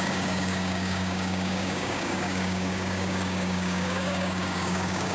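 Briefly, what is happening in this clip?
Kubota DC-70 rice combine harvester running steadily while it cuts standing rice, its engine giving a constant low drone over the whirr of the header and threshing gear.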